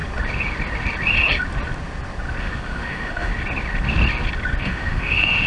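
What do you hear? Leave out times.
Steady low rumble of wind and sea water around a sportfishing boat's hull at the rail.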